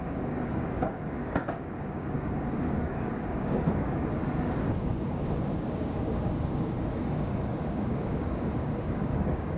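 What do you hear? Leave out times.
Shinkansen bullet train running, a steady rumble of wheels and motors heard from inside the carriage as it pulls out of a station.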